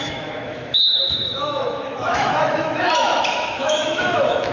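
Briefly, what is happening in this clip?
Indoor basketball game: the ball bouncing on the hardwood court amid indistinct shouts and calls from players and spectators, echoing in the gym.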